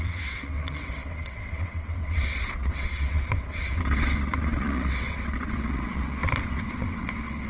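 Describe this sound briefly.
ATV engine running as the quad rolls slowly over loose rock, with a steady low rumble.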